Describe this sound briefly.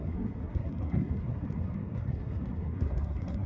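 Steady low rumble of road and engine noise inside a moving car's cabin.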